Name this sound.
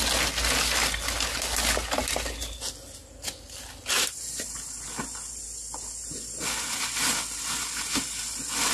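dry grass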